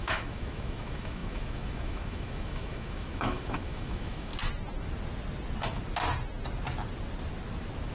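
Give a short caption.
Sharp plastic clicks and snaps of laptop parts being fitted back together as the keyboard is pressed into its clips and the battery is slotted in. There are about seven separate clicks.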